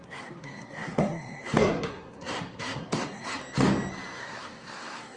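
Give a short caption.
Cordless drill-driver driving a screw through a light batten into a UX6 plug in a plasterboard ceiling, in a run of short bursts.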